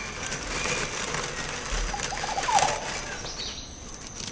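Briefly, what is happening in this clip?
Recreated rainforest ambience: a steady high hum, faint repeated bird-like chirps and light rustling ticks.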